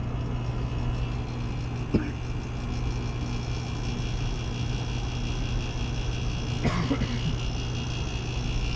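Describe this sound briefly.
1990s Montgomery Ward Signature 2000 window air conditioner starting up.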